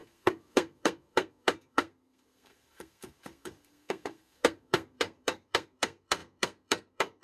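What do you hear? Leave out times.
Claw hammer driving small nails through roofing felt into the wooden roof of a birdhouse.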